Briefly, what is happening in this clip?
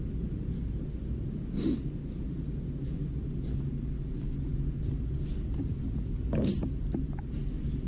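Steady low machine rumble.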